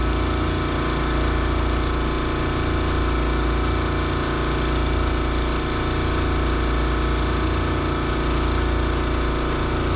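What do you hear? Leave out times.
An engine running steadily at constant speed.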